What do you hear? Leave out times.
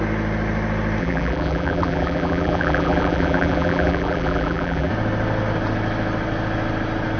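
Boat engine idling with a steady low drone.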